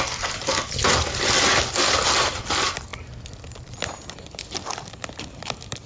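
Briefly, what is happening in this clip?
Wood fire of split logs crackling in a stainless steel camp fire pit, with many sharp pops.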